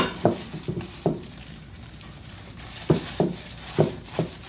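Gloved hands patting a breaded pork cutlet into panko breadcrumbs in a glass dish: short soft pats in two runs of about four, with a pause between, the first pat the loudest.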